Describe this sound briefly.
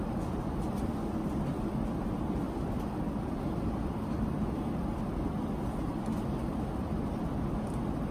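Steady cabin noise of a Boeing 787-9 Dreamliner in flight: an even, low rushing sound, with a few faint ticks.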